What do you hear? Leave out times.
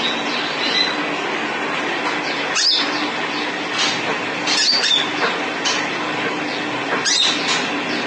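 Konin (kolibri ninja) sunbird calling.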